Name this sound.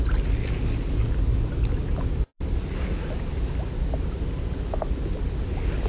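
wind and water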